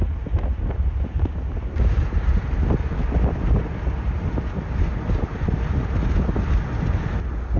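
Wind buffeting the microphone of a moving car, with a low rumble of road noise under it. The rushing turns brighter and hissier from about one and a half seconds in until shortly before the end.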